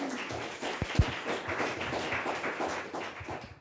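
Audience applauding in a hall, a dense patter of many hands that dies away at the very end. About a second in there is a loud low thump, the loudest sound here.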